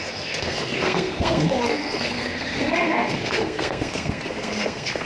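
Friesian dairy cow stepping on the hard yard floor: a few scattered hoof knocks, with faint voices in the background.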